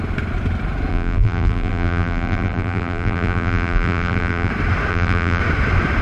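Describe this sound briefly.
An off-road vehicle running along a rocky dirt trail.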